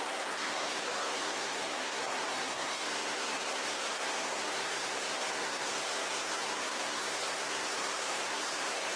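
Steady rush of heavy rainwater cascading down through an open roof into an indoor garden, like a waterfall.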